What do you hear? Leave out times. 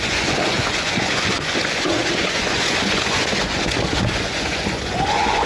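Mountain bike riding down a leaf-covered trail: tyres crackling through the leaves, with knocks and rattles from bumps.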